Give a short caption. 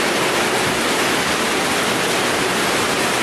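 Heavy rain pouring down steadily.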